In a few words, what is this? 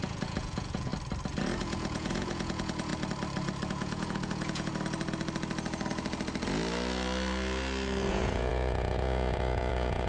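moped engine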